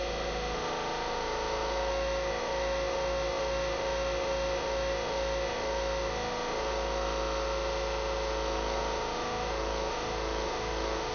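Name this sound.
air compressor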